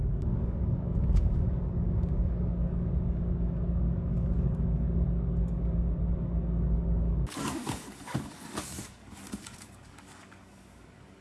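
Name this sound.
plastic packaging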